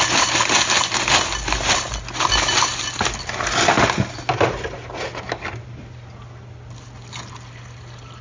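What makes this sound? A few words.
cereal pouring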